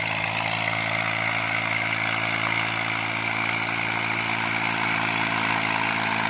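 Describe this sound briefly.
TAFE 45 DI tractor's direct-injection diesel engine running steadily under load while hauling manure.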